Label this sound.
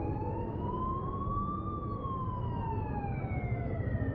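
siren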